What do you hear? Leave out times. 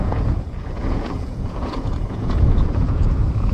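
Trek Slash 9.9 enduro mountain bike ridden fast downhill: tyres rolling over rough trail and the frame, chain and suspension rattling over bumps, with wind buffeting the action camera's microphone.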